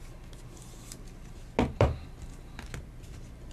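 Two quick knocks about one and a half seconds in, a rigid plastic card holder knocking on the tabletop, with faint taps and rustles of trading cards being handled.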